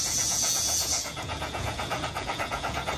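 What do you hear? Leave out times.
Sound-fitted battery-electric model of the Ffestiniog 0-4-0 'Prince', its onboard sound unit playing steam-locomotive chuffs in a quick, steady beat that grows louder as the engine approaches.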